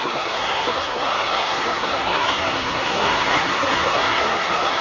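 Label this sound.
freight train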